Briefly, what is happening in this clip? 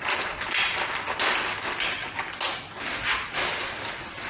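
Cardboard and plastic packaging rustling and crinkling as parts are unpacked from a box, with irregular crackles and small knocks.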